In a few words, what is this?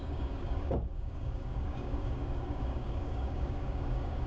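diesel locomotive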